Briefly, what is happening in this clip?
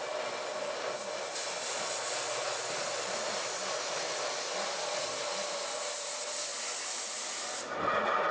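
Compressed-air blow gun hissing steadily onto a 0.6 mm slitting saw on a milling machine as it cuts into a wooden gunstock blank, with the machine's steady hum beneath. The air cools the very thin blade, which would otherwise heat up, bend and bind in the wood.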